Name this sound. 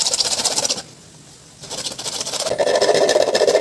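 hacksaw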